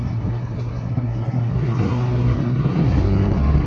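Low rumble of a motor vehicle in the background, growing louder about halfway through and easing off near the end, with faint voices.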